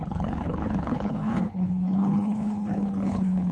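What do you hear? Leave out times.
A lion and a tiger roaring repeatedly in a continuous, overlapping din.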